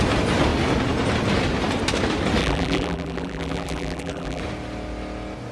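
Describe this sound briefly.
Freight train rolling past with a rattling clatter that fades away steadily.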